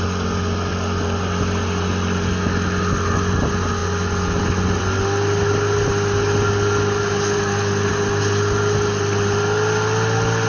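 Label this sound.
outboard motor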